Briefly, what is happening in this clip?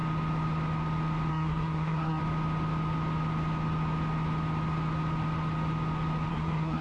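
Bell 47 helicopter's piston engine and rotor heard from inside the open bubble cockpit in steady cruising flight: a loud, even drone with a constant low hum and a fainter high tone that hold the same pitch throughout.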